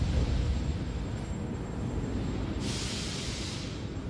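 Metro train standing at the platform with a steady low rumble, and two loud bursts of compressed-air hiss from its pneumatics: one right at the start and one lasting about a second from around two and a half seconds in.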